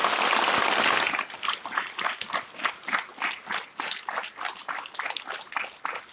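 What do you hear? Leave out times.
Group applause.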